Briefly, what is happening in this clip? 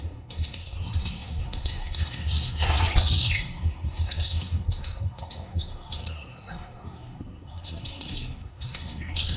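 Several birds chirping and calling in a dense run of short notes, with a few louder whistled notes, over a steady low rumble.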